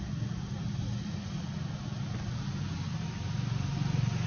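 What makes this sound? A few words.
traffic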